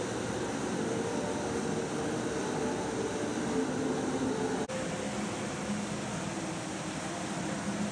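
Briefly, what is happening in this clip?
Steady rushing noise of a public aquarium hall's pumps and ventilation, with a faint murmur of distant voices.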